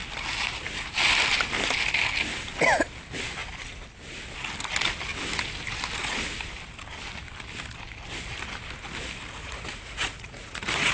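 Dry fallen leaves rustling and crunching as a hand brushes through the leaf litter, in several short bouts. A brief, sharp pitched sound cuts in about two and a half seconds in.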